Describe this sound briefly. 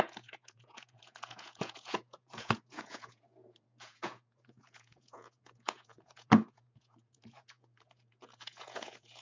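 Clear plastic shrink wrap being torn and crinkled off a sealed box of trading cards, and the box and its foil card packs handled: irregular crinkling and tearing with sharp clicks and taps.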